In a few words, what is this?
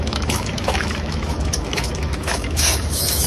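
spray paint can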